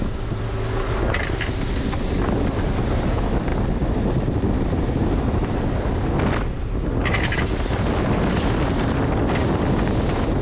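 Boat running at speed on open water: heavy wind buffeting the microphone over the rush of water along the hull and the outboard motor's drone, with a few brief gusts.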